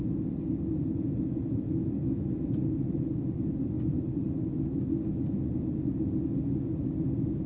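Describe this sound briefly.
Steady low drone of a Boeing 767-300ER cabin in flight: engine and airflow noise heard from a window seat over the wing.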